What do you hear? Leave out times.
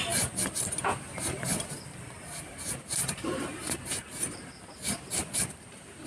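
Potato being peeled against a boti's upright curved blade: soft, irregular scrapes and clicks as the blade takes off the skin. Birds chirp faintly in the background.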